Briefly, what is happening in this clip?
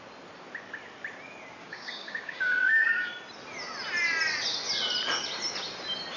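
Several wild birds calling.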